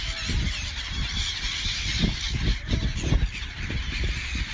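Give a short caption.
A large flock of gulls calling with harsh squealing cries over a low rumble.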